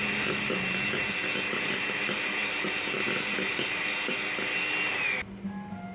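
Electric hand mixer whipping cream in a stainless steel bowl: a steady high motor whine with scattered light clicks, which dips in pitch and cuts off about five seconds in.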